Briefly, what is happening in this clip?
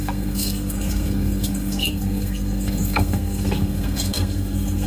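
A metal utensil clinking and scraping against a stainless steel plate as toast is cut into pieces: scattered single clinks.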